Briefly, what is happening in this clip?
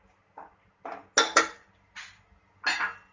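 A spoon scraping and knocking against the sides of an aluminium pressure cooker while working through cooked chana dal, in about eight short, uneven strokes.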